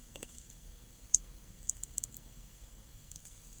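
Near-quiet pause holding a few faint, scattered clicks over a low steady hum.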